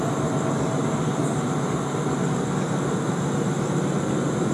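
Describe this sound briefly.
Diesel locomotive of an approaching train running with a steady low engine rumble, with a faint high steady whine above it.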